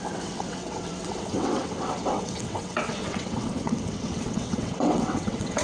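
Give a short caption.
A large metal pot of biryani masala bubbling at a full boil while it is stirred, with a few sharp knocks against the pot.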